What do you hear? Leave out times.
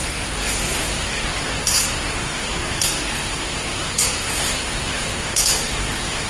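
Computer mouse clicks: about nine faint, sharp clicks at irregular intervals, several in quick pairs, as anchor points are selected and dragged into place.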